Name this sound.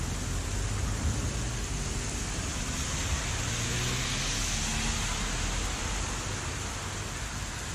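rain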